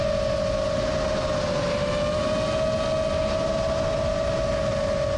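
FPV drone's electric motors and propellers whining steadily at cruising throttle over a low rushing noise. The pitch sags a little about one and a half seconds in, then comes back up.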